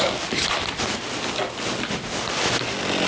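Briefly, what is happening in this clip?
Scattered clicks, taps and knocks of hands handling a chainsaw and small items on a wooden workbench.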